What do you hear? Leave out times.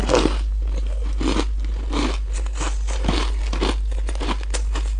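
Crunchy buckwheat chunks being bitten and chewed close to the microphone.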